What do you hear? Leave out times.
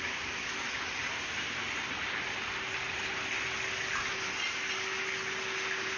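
Pool water churning and splashing from underwater jets, a steady rushing, with a steady hum running under it.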